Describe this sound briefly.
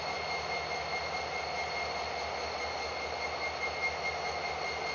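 Union Pacific EMD SD70ACe diesel locomotives, 16-cylinder two-stroke 710 engines, throttling up as a freight train pulls past.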